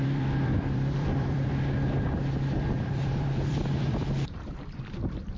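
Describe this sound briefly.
Small boat's outboard motor running at a steady speed under way, with wind noise on the microphone.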